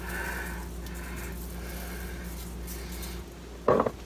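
Garlic powder shaken from a spice shaker: four or five soft shakes, then a sharp click near the end.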